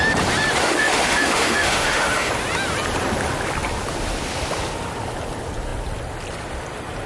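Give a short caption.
Geese honking in quick repeated calls, in two bouts.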